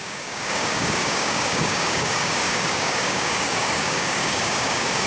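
Waterfall in full flood after heavy rain: a muddy torrent pouring down the falls and rushing past, a steady rush of water that grows louder about half a second in and then holds level.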